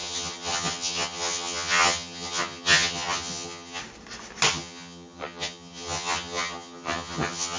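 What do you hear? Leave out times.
Plastic blister packaging of a Pokémon card three-pack being crinkled and torn open, an irregular run of crackles and rips.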